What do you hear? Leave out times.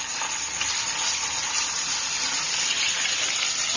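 Boiled macaroni sizzling in hot oil as it is added to a kadhai of fried onions and green chillies, with a spoon scraping and clicking against the plate and pan as the pasta is pushed in and stirred.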